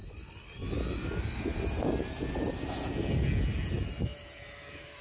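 Twin A2212 1000KV brushless outrunner motors with APC 9x4.7 propellers spooling up to full throttle for takeoff, a rising whine over a low rumble. A sharp knock at about four seconds, after which the motor sound drops off and steadies.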